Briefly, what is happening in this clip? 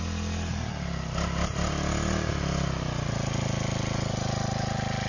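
Single-cylinder four-stroke GX35-type brush cutter engine pull-started: two short bursts from the starter pulls.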